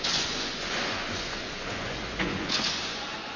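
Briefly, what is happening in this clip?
Dirt scooter riding on a plywood skatepark ramp: air-filled tyres rolling with a steady rumble, broken by a handful of sharp knocks and thuds from the scooter hitting the wood.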